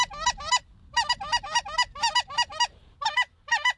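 Snow goose calls: a rapid, steady run of high, nasal honks in quick clusters of two to five, with short gaps between clusters.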